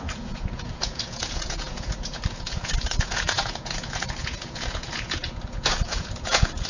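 Plastic trading-card pack wrapper crinkling irregularly as gloved hands open it and handle the cards.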